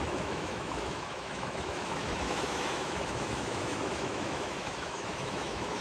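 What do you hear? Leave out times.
Water sloshing and splashing as a herd of African elephants bathes and wrestles in a pool.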